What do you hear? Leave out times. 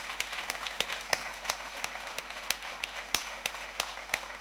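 Small audience applauding.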